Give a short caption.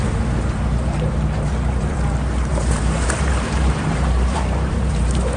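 Boat engine running at a steady low drone, with an even rushing noise of wind and water over it.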